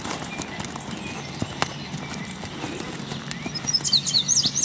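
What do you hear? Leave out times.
Bare hooves of a Tennessee Walking Horse striking sand in a steady four-beat walking gait.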